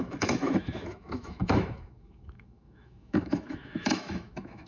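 Hard plastic carrying case being handled: a hand moves the hinged adapter panel inside it, giving scattered plastic clicks and knocks. The sharpest knock comes a little under two seconds in, followed by a brief quiet pause and more clicks.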